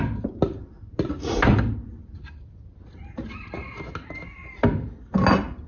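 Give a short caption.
Deer antlers knocking and clacking against a plywood cutout and the workbench as they are handled and set in place.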